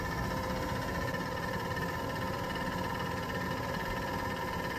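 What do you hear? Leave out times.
CNC milling machine spinning an 11-inch fly cutter bar and cutting cast aluminum plate: a steady machine sound with several held tones over a hiss.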